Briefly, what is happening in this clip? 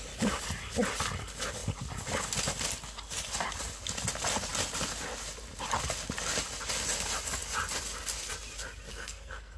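A Plott hound worrying a groundhog in dry leaves and brush: a continual rustling and crackling of leaves and twigs, with the dog's panting.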